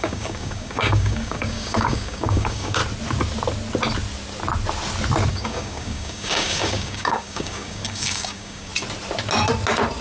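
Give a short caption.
A ratchet wrench clicking as it turns the bolt of a flywheel puller on a Husqvarna 44 chainsaw's stuck flywheel.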